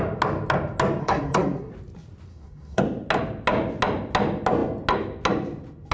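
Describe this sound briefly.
Metal hammer tapping on a Chevy Silverado 1500's new upper control arm to work it into its frame mounts.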